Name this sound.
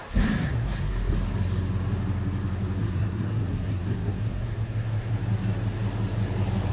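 car engine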